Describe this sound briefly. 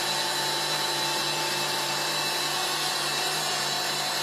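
Electric stand mixer with a whisk attachment running steadily, beating egg whites for meringue to the frothy stage.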